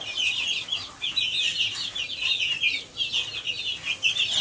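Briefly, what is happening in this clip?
Young chicks peeping in a continuous chorus of rapid, short, high-pitched cheeps.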